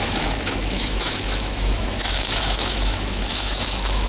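Plastic instant-noodle packets crinkling and rustling as a hand rummages through them in a cardboard box. There is a sharp click about a second in and a louder burst of crinkling near the end.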